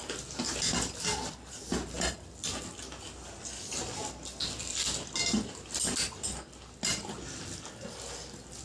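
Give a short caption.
Hands mixing and scooping rice and egg curry on stainless steel plates: irregular scrapes and clinks of fingers against the steel, with chewing in between.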